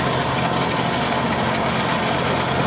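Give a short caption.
Diesel engine of a passing river container barge running steadily, a low drone that grows slightly louder as the stern and wheelhouse come alongside.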